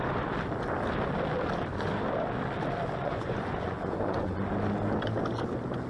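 Wind rushing over the microphone in gusts, with choppy lake water lapping close by.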